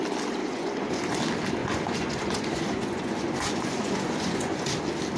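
Plastic courier mailer bag crinkling and rustling as it is handled and opened, with a few sharper crackles and snaps.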